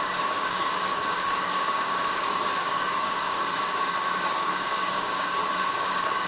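Pedal-driven bicycle generator spinning steadily under an electrical load of about 7 amps (around 100 W): an even whir with a constant high-pitched whine over a low hum.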